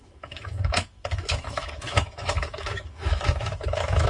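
Small hand-cranked die-cutting machine being turned, rolling a cutting-plate sandwich with a number die and a 2 mm foam sheet through its rollers. A low rumble with fast, irregular clicking starts about half a second in and keeps going.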